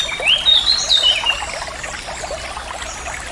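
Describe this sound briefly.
Steady flowing water like a trickling stream, with birds chirping now and then.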